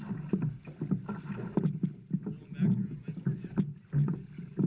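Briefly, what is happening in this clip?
River water slapping and splashing against the side of a boat's hull: an irregular, continuous run of dull knocks.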